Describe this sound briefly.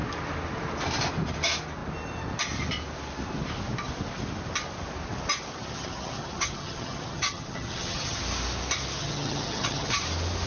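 Metal spatulas clicking and scraping on a large iron teppan griddle in irregular sharp taps, over a steady sizzle of okonomiyaki frying.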